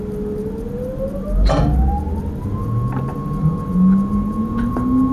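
Electric Sprinter train's traction motors whining and rising steadily in pitch as the train accelerates. A single sharp knock comes a little under two seconds in.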